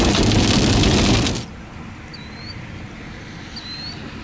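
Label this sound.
hail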